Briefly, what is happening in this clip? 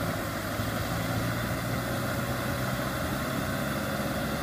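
Kubota M6040SU tractor's diesel engine running steadily under load in a muddy paddy, its pitch shifting slightly up and down as the load changes.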